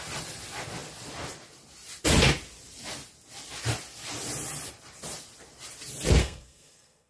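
Down sleeping bags being shoved and handled, their fabric shells rustling, with two loud soft thuds about two seconds in and about six seconds in as a bulky bag is heaved up and tossed aside.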